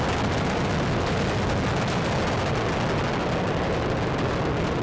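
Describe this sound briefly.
Space Shuttle Discovery's solid rocket boosters and main engines firing in ascent: a steady, dense rumble full of rapid crackle, unchanging throughout.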